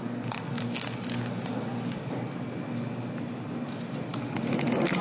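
Plastic instant-noodle seasoning sachet crinkling and crackling as it is handled and emptied over dry noodles in a cup, loudest near the end. Earlier, a few soft clicks and wet squishes come from chopsticks lifting sauced noodles, over a steady background hum.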